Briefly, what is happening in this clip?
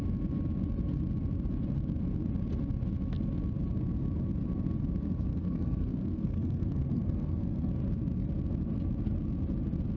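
Steady loud rumble of an airliner's jet engines and rushing air heard from inside the cabin as the plane climbs after takeoff.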